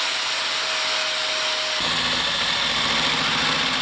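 Angle grinder with a wire wheel running against the brass shell of a cutlass bearing, scrubbing off paint that made it too tight a fit, with a steady whine over a harsh hiss. About two seconds in it gives way abruptly to an electric drill spinning a long rod inside the steel shaft log tube to clear the paint there, a lower running hum with the same hiss.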